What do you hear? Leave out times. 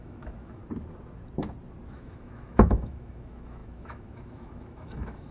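Footsteps and knocks of someone climbing down a wooden attic ladder.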